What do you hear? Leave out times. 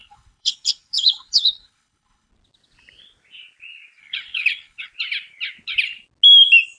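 Small songbirds chirping and calling in short, high phrases with pauses between, several calls overlapping.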